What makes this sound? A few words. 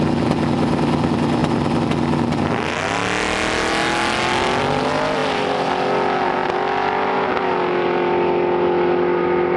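car engine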